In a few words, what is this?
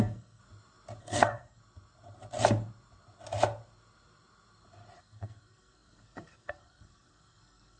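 knife chopping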